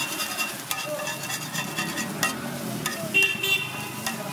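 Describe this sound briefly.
Flat metal spatula chopping and scraping egg bhurji on a hot flat griddle: a rapid, uneven run of clanks and scrapes over the steady sizzle of frying egg and oil.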